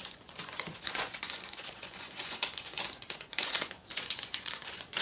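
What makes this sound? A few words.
plastic bag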